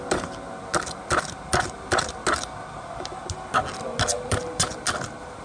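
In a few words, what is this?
slime cup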